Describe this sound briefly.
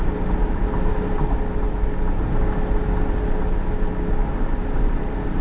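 Car interior noise while driving at expressway speed through a road tunnel: a steady low road and engine rumble with a faint hum.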